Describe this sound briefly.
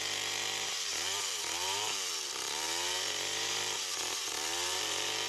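Stihl MS 070 large two-stroke chainsaw ripping a log lengthwise under full throttle.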